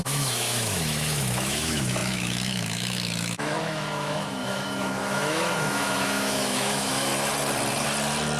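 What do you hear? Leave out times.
Wreck-race cars' engines revving hard on a dirt track, their pitch repeatedly rising and falling with throttle and gear changes.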